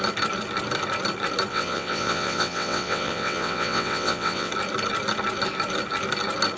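Model double-acting oscillating engine, 15 mm bore and 50 mm stroke with a geared flywheel, running steadily with a rapid, even mechanical beat.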